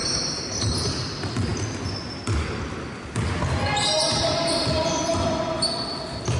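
Basketball game on a wooden sports-hall floor: the ball bouncing, with many short high squeaks from shoes on the court and a couple of sharp knocks about two and a half and three and a half seconds in.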